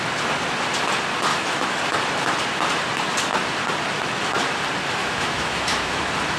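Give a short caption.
Steady rain on a metal shop roof.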